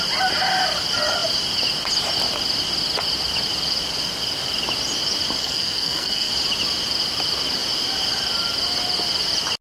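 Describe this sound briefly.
Steady high-pitched insect chorus trilling in rapid pulses.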